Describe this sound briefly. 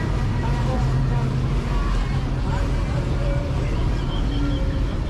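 Busy street-market ambience: a loud, steady low rumble of vehicles with scattered voices from the crowd.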